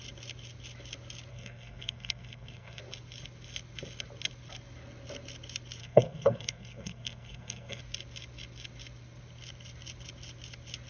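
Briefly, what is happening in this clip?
Monarch caterpillar chewing the edge of a milkweed leaf: a fast run of faint, tiny clicks over a steady low hum.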